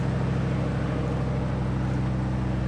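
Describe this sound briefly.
Off-road vehicle engine running steadily as it creeps over a rocky trail.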